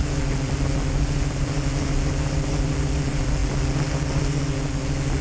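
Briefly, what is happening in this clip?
Small multirotor drone's motors and propellers humming steadily, picked up by its own onboard camera, with a low rumble of air buffeting underneath; the pitch shifts slightly now and then.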